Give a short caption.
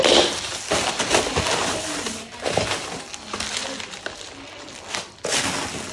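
Handling noise.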